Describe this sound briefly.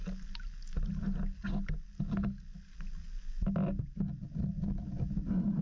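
Water sloshing and gurgling around a waterproof-cased camera dipped in and out of shallow sea water, over a steady low rumble.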